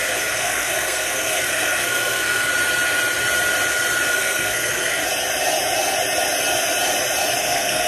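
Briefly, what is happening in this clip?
Embossing heat gun blowing steadily with a fan whine, melting embossing powder.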